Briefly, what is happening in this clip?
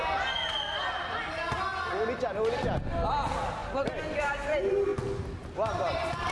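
Basketball game on an indoor court: a basketball bouncing with sharp thuds on the hard floor, under players' and onlookers' shouting and calls.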